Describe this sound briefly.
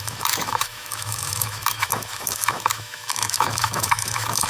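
Phillips screwdriver turning small machine screws into the metal connector plate of a Bird wattmeter, making faint, irregular clicks and scrapes of metal on metal.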